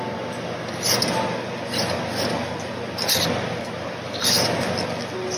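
Glossy photobook pages being flipped by hand, with a few short paper flicks, the sharpest a little past halfway, over the steady hum of an electric fan.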